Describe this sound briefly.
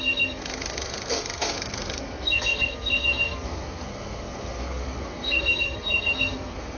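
A telephone ringing in the British double-ring pattern: two short rings.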